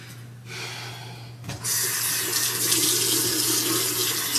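Bathroom sink faucet turned on about two seconds in, water running steadily into the basin.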